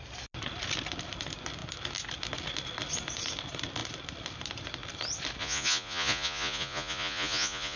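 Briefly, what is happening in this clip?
Small freshly lit twig fire crackling and popping in a stone stove, with irregular sharp snaps.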